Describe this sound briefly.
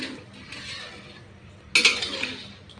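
Spatula scraping and knocking against a wok while beef pieces are stirred into soto broth: an irregular string of sharp clinks and short scrapes.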